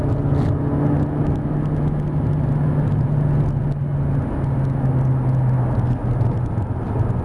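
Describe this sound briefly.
Mk5 Golf GTI's 2.0-litre turbocharged four-cylinder engine heard from inside the cabin at track speed, over tyre and wind noise.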